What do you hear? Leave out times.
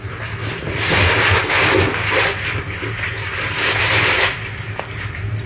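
Mother cat chewing and biting at a dead newborn kitten: faint wet mouth sounds.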